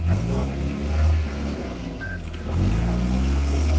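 Engine of a modified off-road trial 4x4 revved hard under load as the vehicle climbs out of a steep dirt hole. The pitch rises twice: once just after the start and again about two and a half seconds in.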